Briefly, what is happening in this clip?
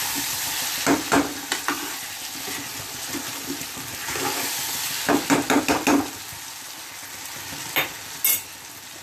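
A steel ladle stirring and scraping a sizzling carrot, pea and potato curry in a kadhai. Steady sizzling runs under frequent clinks and knocks of the ladle against the pan.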